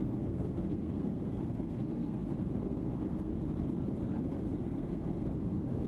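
Steady cabin noise inside a Boeing 737-800 in flight: the even drone of its CFM56 jet engines mixed with rushing air, heard from a window seat over the wing.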